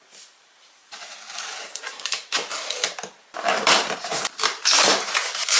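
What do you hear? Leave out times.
A cardboard shipping box being opened by hand.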